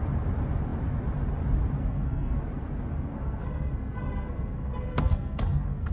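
Steady low road and traffic rumble heard from inside a slowly moving car. A faint high held tone sounds for about a second past the middle, and two sharp knocks come close together near the end.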